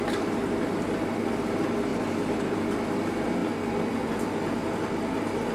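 Steady hum of running equipment or ventilation in a small room, with one or two faint ticks.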